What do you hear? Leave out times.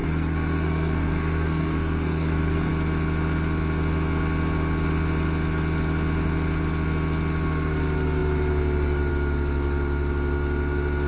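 Kolb Firestar II ultralight's two-stroke engine and pusher propeller running steadily in flight, heard from the cockpit.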